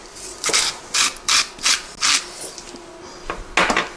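Pepper mill grinding in a series of short twists, with a louder one near the end.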